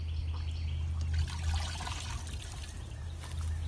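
Water trickling and splashing in a plastic tub of muddy water as a hand reaches into it, for a couple of seconds starting about a second in.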